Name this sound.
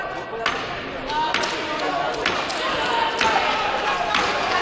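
claps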